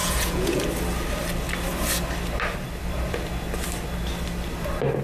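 Silicone spatula scraping thick cake batter out of a mixing bowl into a metal cake pan, with soft wet squelches and a few light knocks of bowl and utensil. A sharper knock about four and a half seconds in as the bowl is set down on the counter.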